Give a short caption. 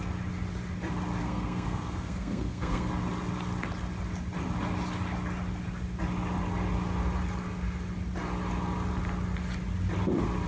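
Small battery motor of a spinning cat toy running with a steady hum.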